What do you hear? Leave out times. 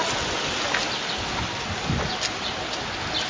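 Rain falling on wet asphalt: a steady hiss with scattered sharp drop ticks.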